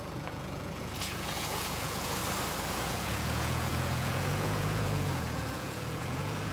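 Jeep Wrangler driving through muddy puddles, its tyres churning and splashing as it passes. The engine note grows louder and rises in pitch about halfway through as it accelerates.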